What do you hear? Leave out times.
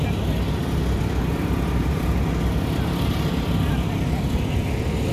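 Steady outdoor rumble with people's voices talking in the background.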